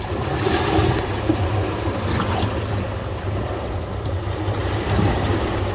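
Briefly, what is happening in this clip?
Steady low rumble with water wash and wind noise aboard a small boat on the water, broken by a few light metallic clicks as a T-handle expansion drain plug is fitted into the hull's brass drain fitting.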